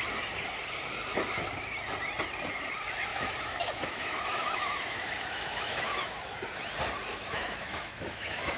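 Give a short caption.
Several RC truggies racing on a dirt track, their motors whining up and down in pitch as they accelerate and brake, several overlapping at once, with a few short clicks.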